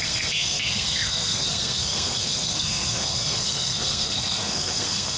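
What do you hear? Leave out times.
Steady high-pitched chorus of insects.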